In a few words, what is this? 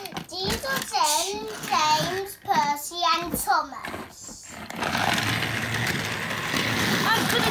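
toy train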